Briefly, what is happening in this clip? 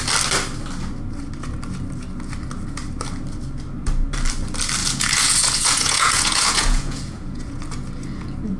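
Hockey card pack wrapper crinkling as it is torn open.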